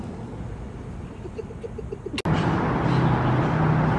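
Outdoor ambient noise with a steady low hum, of the kind distant traffic makes. It jumps abruptly to a louder, steadier hum about two and a half seconds in.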